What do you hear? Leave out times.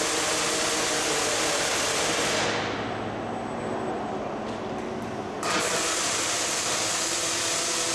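Robotic wire-feed arc welding torch welding steel pallet-rack load beams to their end clips: a steady arc hiss and crackle.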